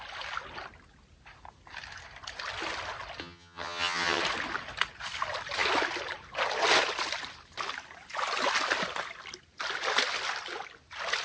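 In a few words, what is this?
wading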